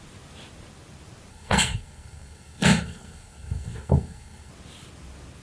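Hands handling a sheet of dough on a floured countertop: two sharp slaps about a second apart, then a few softer taps.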